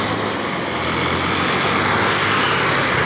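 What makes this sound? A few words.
traffic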